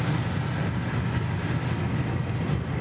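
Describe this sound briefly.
Double-stack intermodal freight train rolling past at speed: a steady rumble and clatter of the well cars' wheels on the rails.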